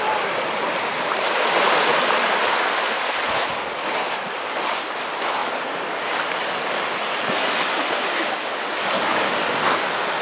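Small sea waves breaking and washing up a sand-and-shingle shore, a steady rush that swells and eases as the waves come in.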